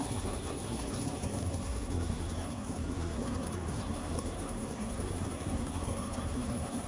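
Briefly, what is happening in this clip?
Miniature live steam beam-engine locomotive running on garden railway track: a steady hiss and hum over a low rumble, swelling as it passes close.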